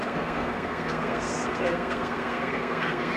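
Steady hum of a small electric motor, even and unbroken, with a faint rattle of noise over it.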